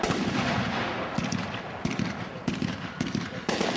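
Fireworks going off: a steady rushing hiss broken by about a dozen sharp cracks at irregular intervals.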